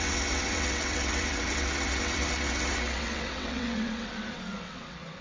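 Car alternator converted to a star-wired brushless motor running at full power, about 4500 rpm, with a steady high whine. About two and a half seconds in it begins to coast down: its whine falls steadily in pitch and fades.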